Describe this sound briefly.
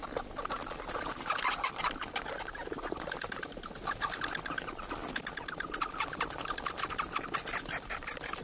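Bats squeaking and chattering.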